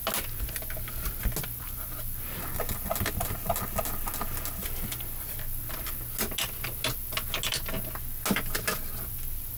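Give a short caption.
Scattered light clicks and taps of hand stamping: a hinged acrylic stamp-positioning platform and ink pad being handled to stamp the image again.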